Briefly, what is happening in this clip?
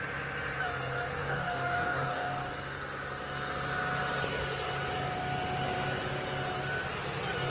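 2010 Dodge Ram 4500 picker truck's engine idling steadily, with a steady whine laid over it.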